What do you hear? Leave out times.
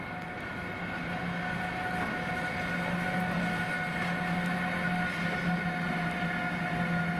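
Long electric-hauled freight train passing close by.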